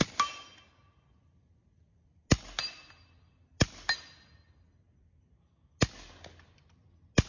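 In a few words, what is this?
gunshots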